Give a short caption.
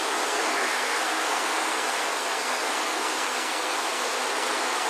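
Steady rain falling, an even hiss.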